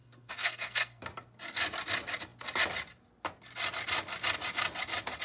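Rapid rasping strokes of food being grated on a metal box grater, in three runs with short breaks between them.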